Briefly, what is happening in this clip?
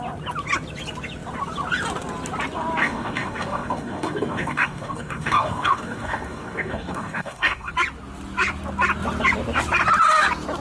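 Chickens clucking as they crowd around to feed on scattered corn, over many small sharp ticks of pecking and kernels dropping on the ground.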